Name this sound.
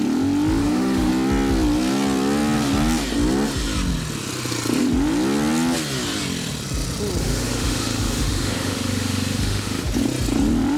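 motorcycle engine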